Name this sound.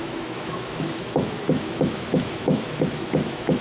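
knife chopping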